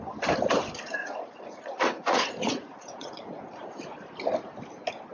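Rowing eight underway: irregular splashing and knocking bursts from the oars and boat, the loudest about half a second and two seconds in.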